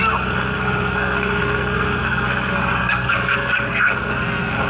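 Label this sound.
skid steer loader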